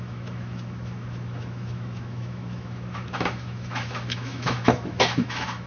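Handling a metal laptop hard drive caddy and a small screwdriver: faint ticks as a caddy screw is turned, then a run of sharp clicks and clacks over the last three seconds, two of them loudest near the end. A steady low hum lies underneath.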